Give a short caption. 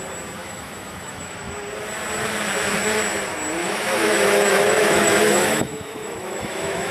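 Walkera Hoten-X quadcopter's electric motors and propellers buzzing in flight, growing louder as it comes close overhead.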